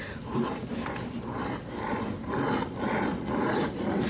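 RipStick caster board's wheels rolling on a concrete path as the rider wiggles it toward the camera: a faint, uneven rolling noise that swells about twice a second and grows a little louder as it nears.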